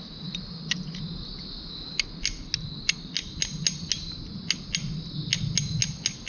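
Small hammer tapping a 1/16-inch pin punch to drive the ejector retaining pin home in an AR-10 bolt: a few faint taps, then about twenty sharp taps, roughly three a second, starting a little past one and a half seconds in.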